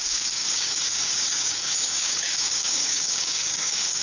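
Two eggs sizzling in hot oil and onion-tomato masala in a frying pan: a steady high hiss that cuts out briefly just after the start.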